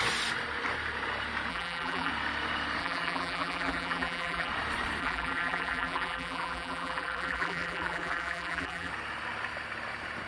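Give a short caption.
BMW M51 2.5-litre six-cylinder turbo-diesel engine running on its own. It idles steadily.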